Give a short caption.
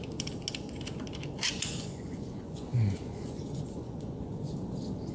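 Light clicks and taps of a bow stabilizer's quick-disconnect fitting being handled and mounted on the bow's riser.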